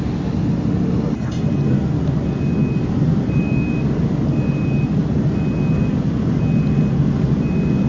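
A reversing alarm beeping, high and short, about once a second, starting about a second in, over a steady low rumble.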